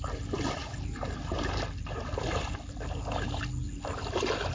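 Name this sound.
water splashing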